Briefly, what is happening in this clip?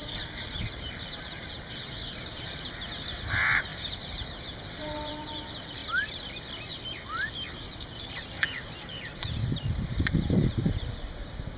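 Crow cawing.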